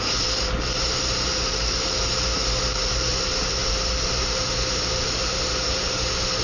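Long, slow drag on a vape pen: a steady soft hiss of breath drawn through the cartridge, over a faint constant hum.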